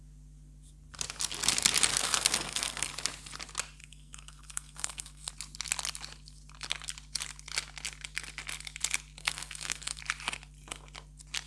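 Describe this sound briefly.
Clear plastic wrapper crinkling and tearing as a small plastic toy figure is unwrapped.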